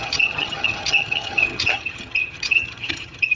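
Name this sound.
lathe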